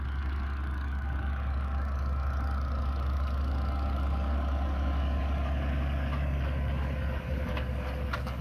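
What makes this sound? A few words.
tractor engine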